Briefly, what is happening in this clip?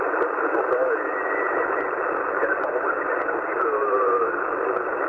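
A CB transceiver's speaker receiving upper-sideband on channel 27: a weak distant station's voice, too buried to make out, under a steady hiss confined to a narrow voice band.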